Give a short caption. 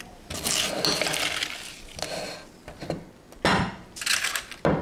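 Metal spoon scraping and clinking against a mixing bowl as it scoops sticky chocolate cornflake mixture, with the crackle of the coated flakes, in an irregular run of clinks and scrapes.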